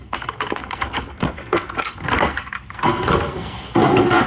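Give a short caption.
Toy packaging being opened by hand: cardboard and plastic rustling and tearing, with many sharp clicks and knocks.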